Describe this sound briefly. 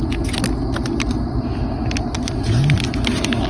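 Foil food sachet crinkling and crackling as it is handled and its contents tipped into a plastic tub, a scatter of short sharp crackles. A steady low rumble runs underneath.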